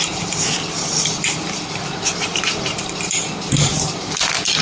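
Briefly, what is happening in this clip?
Small diecast toy cars being handled and rummaged in a cardboard box, with the plastic bags around them crinkling.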